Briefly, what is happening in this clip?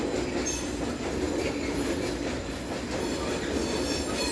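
Freight train of hopper wagons rolling past at close range: a steady rumble of wheels on rail.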